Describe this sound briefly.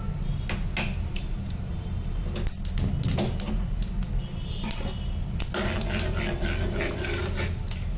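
Mustard and cumin seeds popping and crackling in hot oil in a kadai, as a steady patter of sharp clicks. A perforated steel skimmer ladle scrapes and clinks against the pan.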